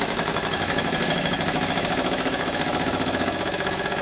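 An old English-made model steam roller's live-steam engine running steadily, giving a rapid, even chuffing with steam hiss.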